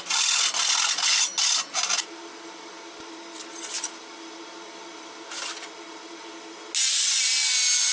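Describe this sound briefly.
Power tools on steel. A cordless drill drills briefly into a refrigerant gas cylinder.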